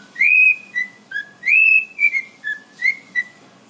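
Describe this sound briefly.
Pet cockatiel whistling a learned tune: a long string of short, clear notes that slide up and down, grouped in phrases with brief pauses, some of them runs of repeated notes on one pitch.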